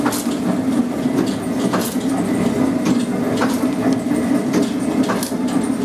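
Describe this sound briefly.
Steady mechanical drone of bakery machinery running, with scattered clicks and clanks of metal baking trays and handling of dough.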